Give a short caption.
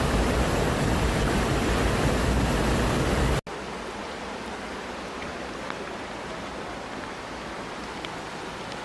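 Mountain stream water rushing and splashing over boulders, a steady rush.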